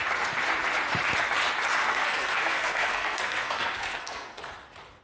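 Audience applauding: many hands clapping steadily, then dying away near the end.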